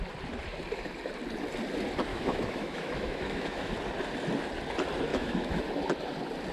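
Sea water sloshing and lapping against rocks, a steady uneven wash with a few faint clicks.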